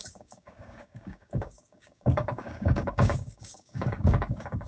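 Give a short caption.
A large rock being handled and shifted about on a wooden tabletop by a gloved hand: irregular scraping, rubbing and light knocks in several short spells.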